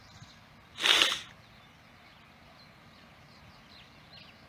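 A single sharp, noisy breath from a man holding back tears, about a second in and half a second long. Faint bird chirps in the background.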